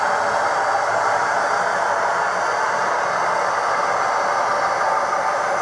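HO-scale Piko model train running over the layout's track: a steady, even running noise from its wheels and motor.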